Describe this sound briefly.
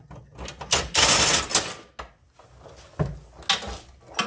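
Cordless impact wrench hammering in several bursts.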